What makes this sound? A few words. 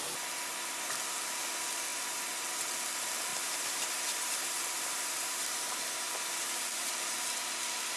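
frying pan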